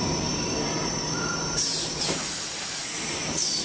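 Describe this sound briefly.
DPP-550 plastic thermoforming machine running.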